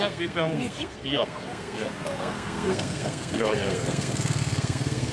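Voices talking, then a small engine running with a fast, even pulse that is loudest a little past the middle.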